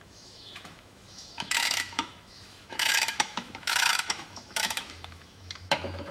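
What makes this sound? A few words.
ratchet wrench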